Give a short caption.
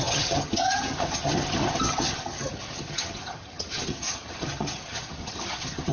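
Puppies playing.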